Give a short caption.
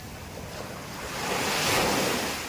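Small sea waves breaking on a sandy shore.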